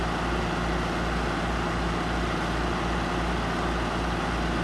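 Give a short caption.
About 6.5 horsepower Harbor Freight gas engine running steadily under load, driving the belts and counterweighted pulleys of a homemade topsoil screener, with the compact tractor's engine running alongside. A steady pulsing drone that never lets up.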